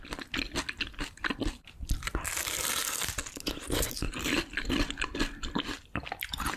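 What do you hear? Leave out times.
Chewing and biting of crispy grilled daechang (beef large intestine), with many sharp, irregular crunches.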